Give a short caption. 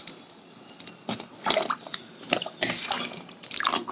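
A steel plate clattering against the rim of a steel bowl as fried urad dal vadas slide off it and drop into curd.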